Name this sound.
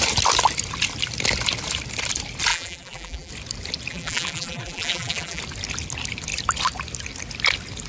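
water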